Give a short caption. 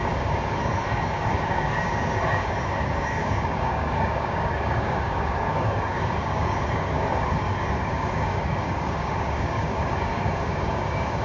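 Intercity passenger train running at speed, heard from inside the train: a steady, even rumble of wheels on the rails.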